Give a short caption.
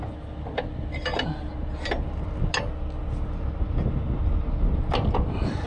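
Heavy diesel engine idling steadily, with a dozen or so sharp metallic knocks and clanks as rigging hardware is fitted onto a steel bar.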